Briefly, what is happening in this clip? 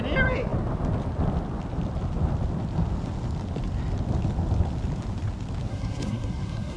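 Thunder rumbling low and long over steady rain.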